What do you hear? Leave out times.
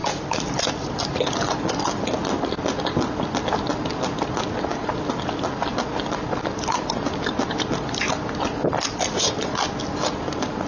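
Close-miked biting and chewing of chocolate-coated ice cream bars with a speckled chocolate shell: irregular sharp crackling clicks as the shell breaks, with softer wet chewing between them.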